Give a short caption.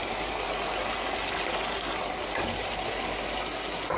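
Beef, onion and freshly added julienned carrots sizzling in oil in a metal kazan, stirred with a wooden spatula.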